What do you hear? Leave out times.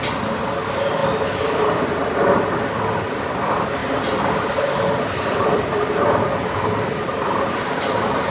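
Large triple-expansion steam engine running slowly, heard from beneath its 32-tonne flywheel: a steady mechanical running noise with a faint hum.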